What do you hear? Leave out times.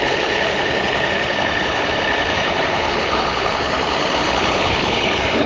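Diesel big-rig engine sound from a scale RC semi-truck's onboard sound module, idling steadily with a slight rise and fall in revs.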